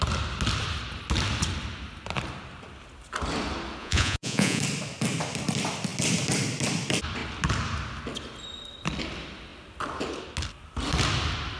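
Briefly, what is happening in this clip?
Basketball dribbled on a hardwood court: a long run of sharp, quick bounces, each ringing briefly in a large empty arena.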